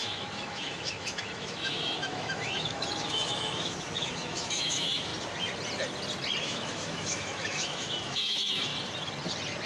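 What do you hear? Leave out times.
Helmeted guineafowl calling.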